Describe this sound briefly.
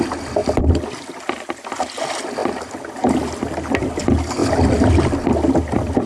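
Water splashing and slapping against the hull of a fishing kayak.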